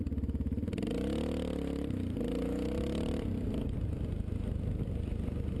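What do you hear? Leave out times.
Dirt bike engine running while riding a gravel forest road, its pitch shifting several times as the throttle changes, with clatter from the rough surface.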